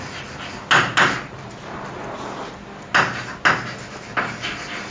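Sharp taps and knocks of writing on a lecture board, about six of them in two or three small clusters with quiet room tone between.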